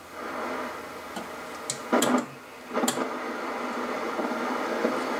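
Steady static hiss from the speaker of a 1960s Canadian Marconi portable vacuum tube TV, switched on and warmed up with no station tuned in. The hiss dips briefly about halfway through. A few sharp clicks come from the set's side control knobs being turned, about two and three seconds in.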